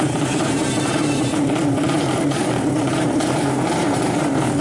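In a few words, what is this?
motorcycle engine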